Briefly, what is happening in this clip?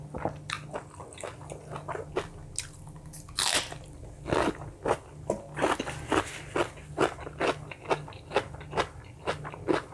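A person eating close to the microphone.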